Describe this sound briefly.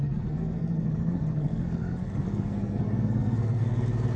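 Bass boat's Yamaha outboard motor running at low speed with its pitch slowly creeping up.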